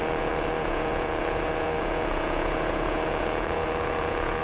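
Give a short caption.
Two-seater Indy car's engine running flat out at steady high revs at racing speed, heard onboard from the open cockpit. Its pitch holds almost unchanged throughout, with no gear changes or lifts.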